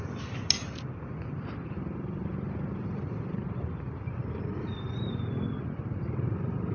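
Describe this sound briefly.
Yamaha Aerox 155 scooter's single-cylinder engine running at low speed, heard from onboard as a steady low rumble with road noise.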